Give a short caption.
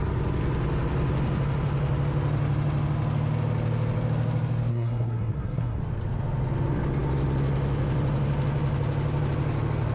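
Detroit Diesel engine of a Peterbilt 379 running steadily, with a faint high whistle rising and falling a few times.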